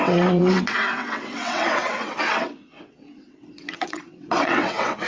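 A metal spatula stirring a thin liquid mixture in a pan, scraping against the pan in two stretches with a quieter gap between that holds a few light clicks.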